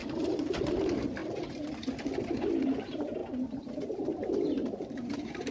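Several domestic pigeons cooing, their low coos overlapping and repeating, with a few sharp clicks among them.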